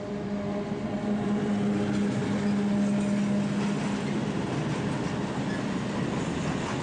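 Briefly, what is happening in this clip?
PKP ET22 six-axle electric locomotive passing close by, hauling a train of loaded open coal wagons. It grows steadily louder.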